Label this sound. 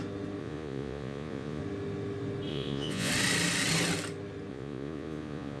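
sewing machine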